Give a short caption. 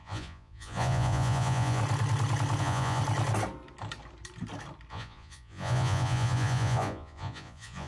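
Jack S5 post-bed industrial sewing machine stitching a leather patch onto a hat.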